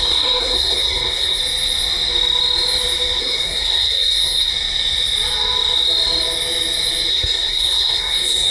Soundscapes > Nature
Crickets & Creepy Dogs Howling at Night
Sounds of Crickets at night, along with dogs making creepy howling, barking sounds in the distance. Recorded with a ZOOM H6 and a Sennheiser MKE 600 Shotgun Microphone. Go Create!!!
dogs, creepy, eerie, scary, crickets, night, horror, howling, spooky